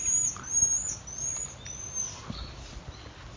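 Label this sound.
animal calls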